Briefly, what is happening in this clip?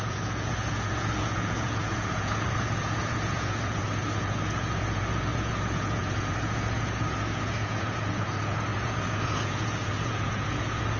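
Steady low drone of a ship's diesel engine running at a constant speed while the vessel is worked alongside a large ship.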